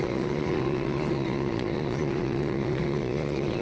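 Steady low hum with a faint hiss: room background noise.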